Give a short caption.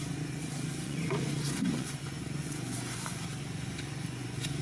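Low, steady hum of motor vehicle engines passing some way off.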